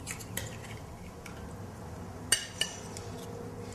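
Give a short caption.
Metal serving utensil clinking and scraping against a glass baking dish and ceramic plates as a baked casserole is portioned out, in scattered short clicks over a low steady background.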